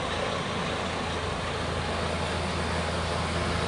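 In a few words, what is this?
helicopter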